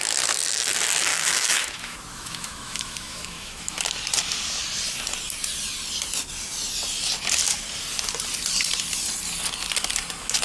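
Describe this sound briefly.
Clear protective plastic film being peeled off a TV screen.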